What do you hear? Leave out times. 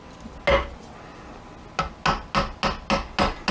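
Hammer tapping a flathead screwdriver driven under the copper windings of a fan motor's stator held in a vise, to cut the windings out: one strike.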